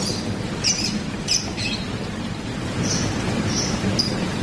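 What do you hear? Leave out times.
Small birds chirping, short high calls repeated many times over a steady background hiss.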